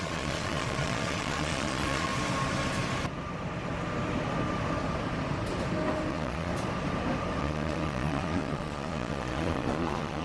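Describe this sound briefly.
Passenger train running along the track: a steady rumble of wheels on rails, with scattered clicks over the rail joints.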